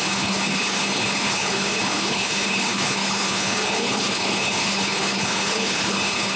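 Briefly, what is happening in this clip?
Electric stand mixer running steadily, its wire whisk beating a foamy egg and sugar mixture in a stainless steel bowl.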